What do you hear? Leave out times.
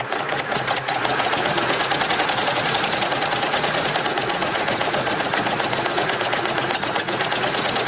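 Richpeace roll-to-roll embroidery machine running, its needle head and sequin attachment stitching sequins onto fabric with a fast, steady mechanical clatter.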